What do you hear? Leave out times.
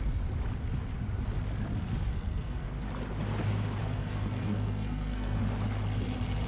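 Outboard motor running steadily as the boat moves, with water rushing and splashing in the wake.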